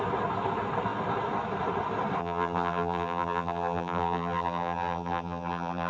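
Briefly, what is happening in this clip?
Homemade cement waste-oil stove burning under forced air from a small electric blower: a steady rushing noise of fan and flame.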